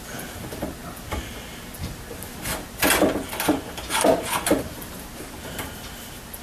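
Metal clicks and clacks of a plier-type saw set being fitted over and squeezed onto the teeth of a one-man crosscut saw blade, setting the teeth one by one. A quick run of sharper clicks comes about two and a half to four and a half seconds in.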